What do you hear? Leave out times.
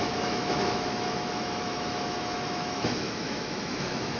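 Boeing 787 cabin noise during the climb after takeoff: the steady rush and rumble of the jet engines and airflow, heard through the fuselage.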